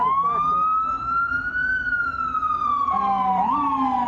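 Loud emergency vehicle siren on a slow wail, its pitch sliding up for about two seconds and then back down. About three seconds in, a second, lower siren tone joins, stepping up in pitch.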